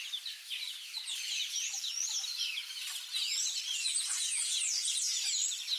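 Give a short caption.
Yellow-faced parrot calling.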